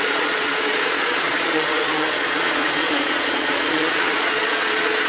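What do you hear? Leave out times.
Countertop blender running at full speed, blending a liquid green smoothie.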